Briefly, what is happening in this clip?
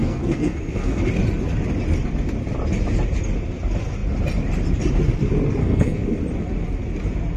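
Indian Railways ICF sleeper coaches rolling past close by: a steady rumble of steel wheels on the rails.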